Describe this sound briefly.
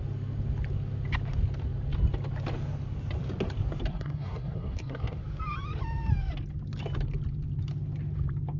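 A bass boat's electric trolling motor giving a steady low hum, with scattered clicks and knocks around the boat.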